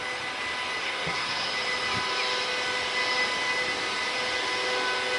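Electric trains at a station platform: a steady electric whine with several high, even tones over a hiss, growing slowly louder as an ICE train creeps in at low speed.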